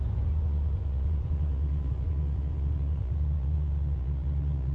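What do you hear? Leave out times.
Inside a semi-truck cab at highway speed.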